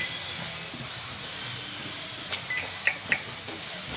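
Radio-controlled 2WD buggies and short course trucks running on an indoor race track, giving a steady high hiss. A few sharp clacks come from the cars between two and a half and three and a half seconds in, and a louder one right at the end.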